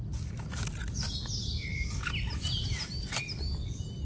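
Small birds chirping, with several sharp knocks of a cleaver chopping into a husked young coconut, the loudest about three seconds in, over a steady low rumble.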